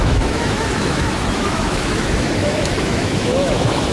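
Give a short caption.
Shallow stream rushing over rocks, a steady, even rush of water.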